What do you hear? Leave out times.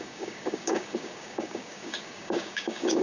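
Plastic Lego Technic parts clicking and knocking as a padlock's gear dial is turned and its parts are handled.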